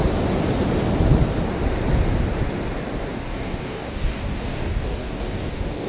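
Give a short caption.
Rough sea surf breaking and washing on a sandy beach, a steady wash of noise, with wind buffeting the microphone.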